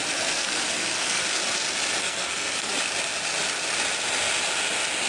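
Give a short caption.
Model railway trains running on the layout: a steady whirr of small electric locomotive motors and wheels on the track.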